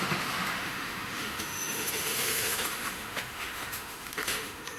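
Train noise fading away as it moves off from a level crossing, with light metallic clinks and a few sharp clicks while the crossing's barriers lift.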